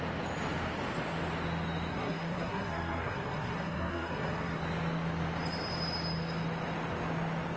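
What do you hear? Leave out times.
Railway platform ambience: a steady low hum from standing trains under a constant wash of noise.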